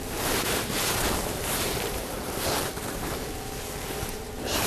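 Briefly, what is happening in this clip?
Wind buffeting the microphone in uneven gusts on an open golf course, with a faint steady hum underneath.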